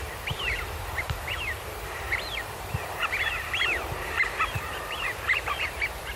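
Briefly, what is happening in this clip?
A flock of Eurasian wigeon, the drakes giving short whistled 'piyu' calls over and over, faint overall with a few louder calls scattered through. A low, even rumble of wind lies underneath.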